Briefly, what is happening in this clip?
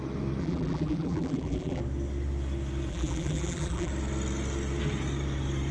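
John Deere 1025R subcompact tractor's three-cylinder diesel engine running steadily at a constant speed.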